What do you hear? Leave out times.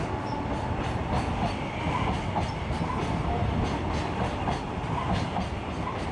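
Container flatcars of a freight train rolling past, their wheels clattering over rail joints and points in an uneven run of clicks over a steady rumble.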